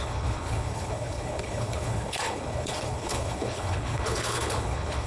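Fabric mask being handled at a Brother sewing machine's needle and presser foot: two sharp clicks, the louder about two seconds in and the other a second later, and a brief rustle near the end, over a steady low hum.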